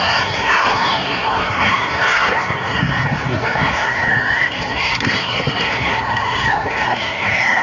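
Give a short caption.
Many overlapping voices calling out and chattering, mostly high-pitched, from players and spectators at a softball game; no single voice stands out.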